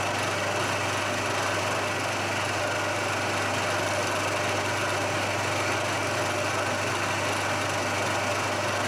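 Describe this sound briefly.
Milling machine running steadily with a constant hum, its spindle driving a drill into aluminium stock.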